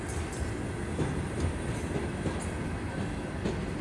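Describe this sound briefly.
Freight train of steel open-top hopper cars rolling past: a steady rumble of wheels on rail with clicks and knocks at irregular intervals.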